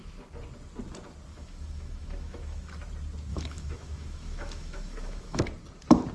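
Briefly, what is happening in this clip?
Chicken wings frying in hot oil, with scattered small crackles and pops.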